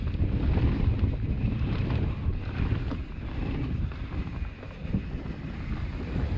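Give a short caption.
Wind rushing over the microphone as a mountain bike rides fast down a dirt flow trail, with tyre noise and frequent short knocks and rattles from the bike going over bumps.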